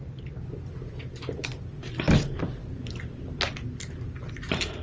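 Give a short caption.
Close-up eating noises.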